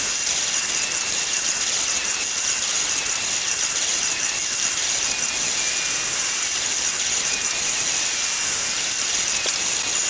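MakerBot Replicator 2 3D printer running a print: a steady, fairly quiet hiss with a faint wavering whine and an occasional soft tick.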